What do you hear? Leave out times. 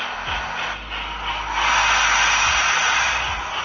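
Steam locomotive sound from a model Battle of Britain class locomotive's HM7000 sound decoder, played through its small onboard speaker.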